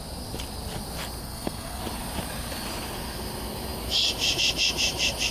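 Insect chirping: near the end, a quick run of about eight sharp, high-pitched pulses over a second and a half. Before it there is only a faint outdoor background with a few light ticks.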